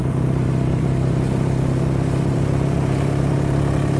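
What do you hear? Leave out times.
BSA A65 parallel-twin motorcycle engine running under way, heard from on the bike, its note shifting a few times.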